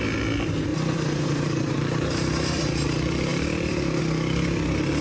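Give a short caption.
Small motorcycle engine running steadily as it is ridden along the road, heard close from the rider's seat.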